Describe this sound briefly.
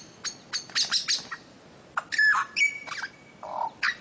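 Bird-of-paradise (cendrawasih) calling: bursts of rapid, sharp squawking and whistled notes, broken by short pauses.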